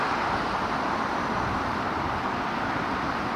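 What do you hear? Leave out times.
Road traffic noise.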